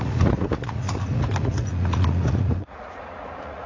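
Hooves clopping on the road surface as livestock walk past: a run of irregular sharp clicks over a steady low engine hum. A little under three seconds in, the sound cuts off abruptly to a quieter background.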